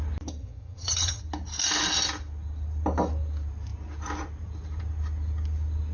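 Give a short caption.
Coins and steel washers clinking and clattering on a wooden workbench, among scattered sharp metallic clicks of parking meter parts being handled.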